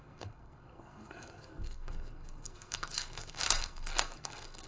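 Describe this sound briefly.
Foil wrapper of a Panini Mosaic trading-card pack being torn open and crinkled by hand.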